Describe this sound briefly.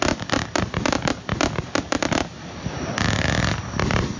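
A 200-shot compound firework cake (Pyro Group Europe Italian Power 1) firing continuously: a dense, rapid string of shots and bursts, one after another with hardly a gap.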